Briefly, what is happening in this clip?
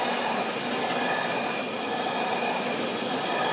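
A train passing close by: steady, loud rolling noise of wheels on the rails with a faint high squeal running through it.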